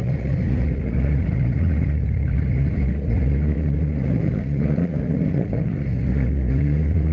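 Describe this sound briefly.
Demolition derby car engines running loud, revved up and down again and again.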